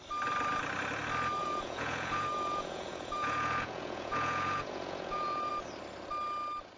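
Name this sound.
tractor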